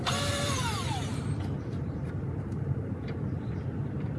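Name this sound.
drill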